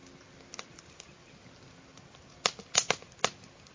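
Campfire crackling: scattered sharp pops, with a cluster of louder ones about three seconds in.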